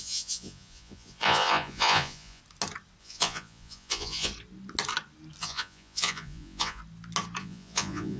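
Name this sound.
spoon and bowl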